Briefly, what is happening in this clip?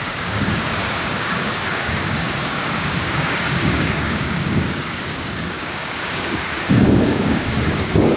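Heavy rain pouring steadily, with thunder rumbling again and again.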